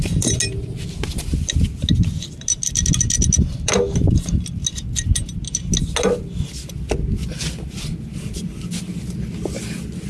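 Metal hand tools clinking and knocking on the bolts of a homemade brass poly-pipe squeezer as a ratchet wrench and a pipe wrench are handled. There are sharp metal knocks about half a second in, around three and a half seconds in and past halfway, with a quick run of small clicks between the first two.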